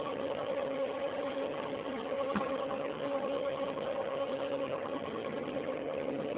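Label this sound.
grape press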